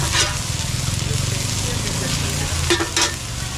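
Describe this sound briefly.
Chopped onion and crumbled paneer sizzling steadily on a hot, oiled flat iron griddle, with a low rumble of street traffic underneath and a few sharp clicks along the way.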